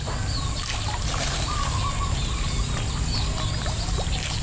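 Rural outdoor ambience: a steady low rumble under birds chirping and a constant high insect drone, with a few short clicks.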